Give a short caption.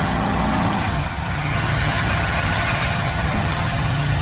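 Off-road race trucks' engines revving hard under load as they drive through deep mud, over a broad rushing noise.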